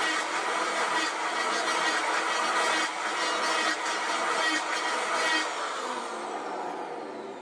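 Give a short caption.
Electric hand planer cutting a maple cue shaft blank: the motor starts at once and runs steadily, with the rasp of a light cut.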